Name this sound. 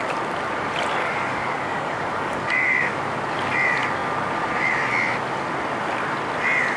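bird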